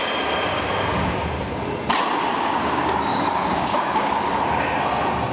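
Racquetball doubles rally: the ball smacking off racquets and the court walls several times, each hit echoing around the enclosed court, the loudest about two seconds in.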